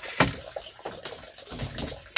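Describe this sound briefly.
Scattered sharp knocks and clicks.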